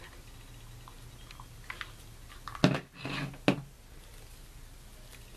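Craft handling noise: a plastic hot glue gun is set down on the table with a sharp clack about two and a half seconds in, followed by a brief rustle of organza ribbon and a second clack.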